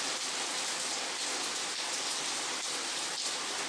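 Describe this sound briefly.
Steady rain falling on a paved garden yard and leaves, with many sharp drip ticks.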